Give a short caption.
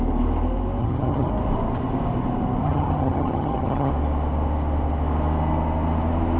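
John Deere 7600 tractor's six-cylinder turbo diesel engine running steadily, heard from inside the cab while pulling a batwing rotary mower.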